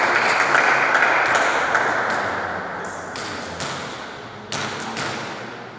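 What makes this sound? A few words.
table tennis ball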